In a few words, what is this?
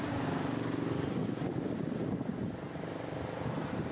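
road traffic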